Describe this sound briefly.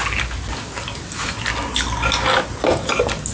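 Close-miked eating: slurping and chewing of spicy bibim naengmyeon (chewy cold noodles), with many wet mouth smacks and clicks.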